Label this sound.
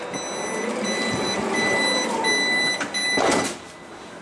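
train door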